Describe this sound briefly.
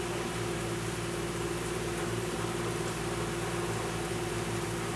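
Heavy torrential rain pouring steadily, under a steady mechanical hum.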